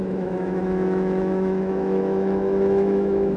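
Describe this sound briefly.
Honda CBR600RR's inline-four engine through a Leo Vince aftermarket exhaust, pulling at steady high revs under way. Its note sags a little and climbs back a couple of times as the throttle is eased and rolled on again.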